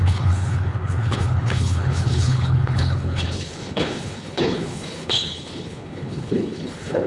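A dancer's feet and hands striking and sliding on a hard tiled floor: a series of sharp thuds and a short squeak. Under the first three and a half seconds runs a low steady drone, which then stops.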